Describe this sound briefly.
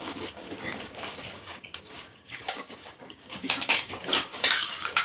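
Crisp pani puri shells being cracked open with the fingers and crunched while eating.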